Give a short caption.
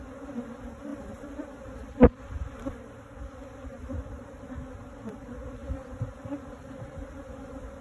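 A colony of honeybees buzzing in a steady, dense hum around an opened barrel top-bar hive, with scattered wooden knocks and clicks as the top bars and comb are handled.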